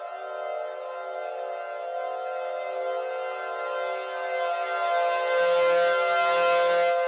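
Civil defense siren sounding steadily, several tones at once. About five seconds in, a burst of noise with a low rumble joins it for over a second, the loudest part.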